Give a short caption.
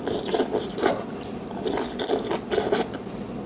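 Close-miked eating sounds: leafy green vegetables from a bowl of soup slurped in and chewed crisply, with wet mouth clicks throughout.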